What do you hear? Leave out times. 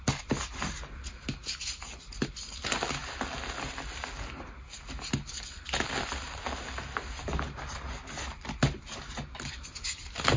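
Hands crushing and crumbling moulded gym chalk into loose chalk powder: soft crunching and crackling with many small irregular snaps.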